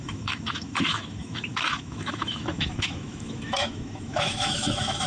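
Steel spoon stirring a thick semolina, egg and milk batter in a plastic bowl, with scattered light clicks of the spoon against the bowl and a soft, steady scraping from about two thirds of the way through.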